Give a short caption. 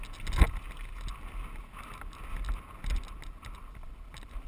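Mountain bike rolling down a dirt singletrack, heard from a camera mounted on the ride: a steady rush of wind and tyre noise with the bike rattling. Sharp knocks come as it jolts over bumps.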